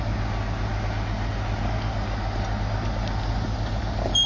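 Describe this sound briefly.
1951 Oliver 77 tractor's six-cylinder engine running as the tractor is driven.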